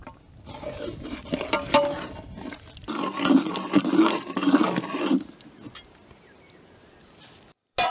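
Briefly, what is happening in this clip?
A metal ladle stirring quail pieces through thick, wet masala and almond paste in an aluminium pot, giving squelching sounds with knocks and scrapes against the pot.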